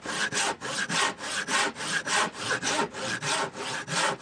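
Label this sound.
handsaw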